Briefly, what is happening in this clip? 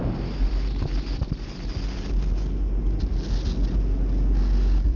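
Wind buffeting a boat-mounted microphone as a jet boat runs at speed over open water, over the rushing noise of the boat and its wake.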